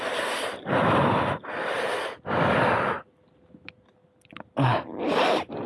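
A man breathing heavily: four quick, noisy breaths about a second apart, a short pause, then a louder, partly voiced sigh about four and a half seconds in.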